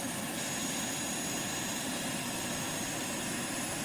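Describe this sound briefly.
Taurus model gas turbine of a large-scale radio-controlled Mil Mi-24 helicopter running, a steady high whine over a broad rush.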